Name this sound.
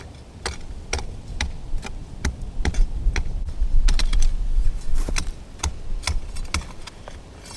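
spade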